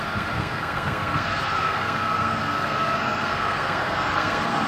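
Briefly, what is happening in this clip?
Dewulf R3000 self-propelled potato harvester running in the field: a steady engine-and-machinery noise with a thin, even whine on top.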